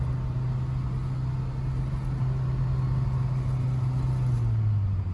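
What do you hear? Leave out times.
Lancia Fulvia's narrow-angle V4 engine heard from inside the cabin, running at a steady pitch while cruising.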